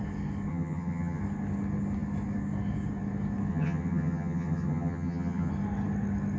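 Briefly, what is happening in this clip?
A steady low hum and rumble.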